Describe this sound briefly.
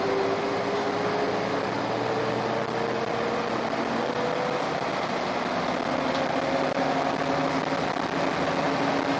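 Karosa B732 city bus's diesel engine heard from inside the passenger cabin, pulling hard uphill.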